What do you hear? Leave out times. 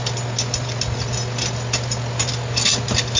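Light metallic clicks and ticks of loose steel spokes knocking against a motorcycle wheel's hub and rim as the partly laced wheel is handled.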